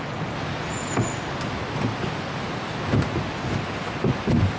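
Plastic resin shed panel knocking and clicking as its tongue is slotted into the groove of the upright, a few separate knocks with the loudest about four and a half seconds in.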